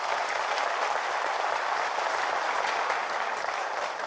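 Crowd applauding. It starts all at once and thins out slightly near the end.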